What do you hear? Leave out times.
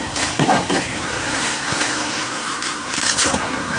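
Rustling and crinkling of a disposable diaper being fitted and fastened, with several short sharp crinkles spread through.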